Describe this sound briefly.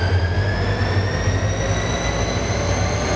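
Two EMD 16-645E3 V16 two-stroke diesel-electric locomotives, an XR class and a BL class, pulling away under power.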